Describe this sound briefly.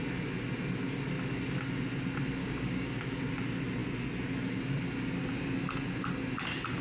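Knife chopping onion on a plastic cutting board: a few light taps.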